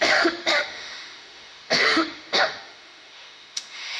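A person coughing: two short double coughs, the second pair about a second and a half after the first.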